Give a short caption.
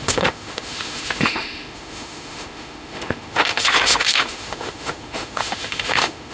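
A plastic Sharpie marker case and a paper pad handled on a lap: scattered clicks and knocks, with several bursts of paper rustling as pages are flipped.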